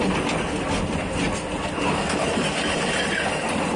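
Rebar threading machine running, its rotating chaser die head cutting a thread onto the end of a ribbed steel TMT bar: a steady motor hum under the grinding of the cut, with a higher grinding note setting in about halfway through.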